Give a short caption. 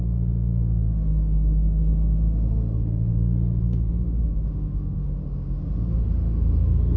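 Low rumble of a pickup's engine and tyres heard from inside the cab while driving, with a boomy, echoing quality inside a road tunnel.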